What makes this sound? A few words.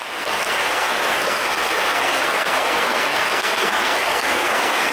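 river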